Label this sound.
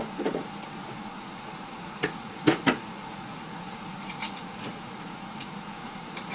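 pistol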